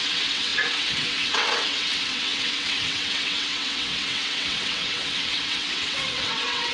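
A steady, even hiss with a faint low hum under it, like food frying or a gas burner in a kitchen.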